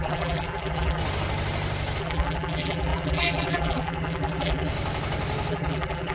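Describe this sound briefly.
Engine of a wooden river boat running steadily under way, a constant low drone that holds unchanged throughout.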